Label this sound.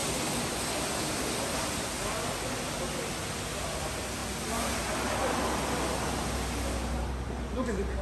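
car wash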